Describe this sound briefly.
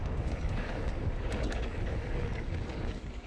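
Mountain bike riding down a dirt forest trail, heard from an action camera on the bike or rider: a steady low rumble of wind on the microphone and tyres on dirt, with rattling clicks from the bike over roots.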